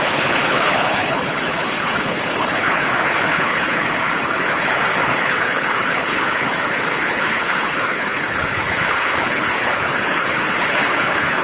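Heavy storm rain falling steadily on corrugated metal roofing, a dense, even hiss and patter.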